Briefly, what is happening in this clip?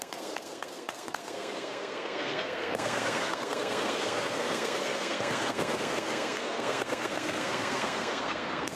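Massed automatic fire from many machine guns on a firing line: continuous, overlapping bursts.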